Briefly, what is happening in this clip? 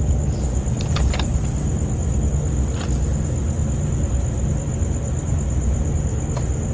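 A cricket trilling steadily on one high note over a low steady rumble.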